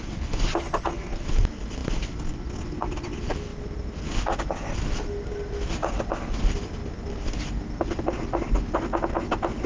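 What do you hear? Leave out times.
Chalk writing on a blackboard: a string of sharp taps and short scrapes as figures are written.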